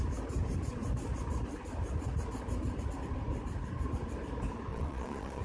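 Colour pencil scratching on paper in rapid, even back-and-forth colouring strokes, over a louder low rumble.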